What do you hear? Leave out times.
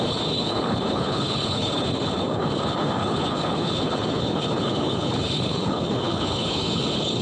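Steady rush of wind and traffic noise from a moving vehicle riding behind a pack of motorcycles and scooters.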